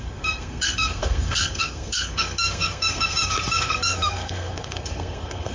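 A squeaky dog toy squeaked over and over in quick short squeaks for about four seconds, fastest near the middle, then stops. A few sharp taps and knocks come in among the first squeaks.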